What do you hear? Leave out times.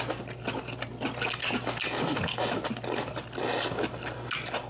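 Close-miked eating: a man slurping strands of braised kimchi off his chopsticks and chewing, a string of short, irregular wet smacks and clicks.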